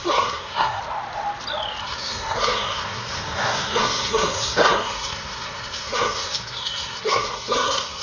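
A dog barking repeatedly, about a dozen short barks at an uneven pace.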